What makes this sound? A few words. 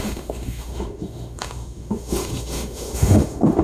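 packaging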